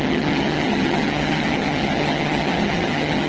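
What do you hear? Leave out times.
Fast, turbulent river water rushing steadily.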